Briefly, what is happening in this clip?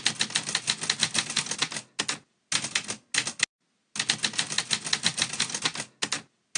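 Manual typewriter typing: quick runs of key strikes.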